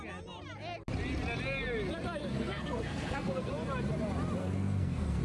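Several voices calling out over the steady low rumble of a jet ski speeding across the water. About a second in the sound cuts suddenly and becomes louder.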